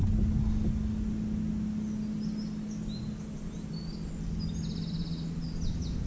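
A steady low engine hum, with small birds chirping and one giving a rapid trill from about two and a half seconds in.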